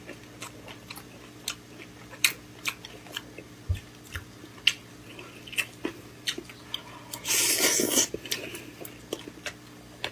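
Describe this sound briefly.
Close-up chewing of gamjatang, the Korean pork-bone stew: many short wet clicks and smacks from a mouth eating.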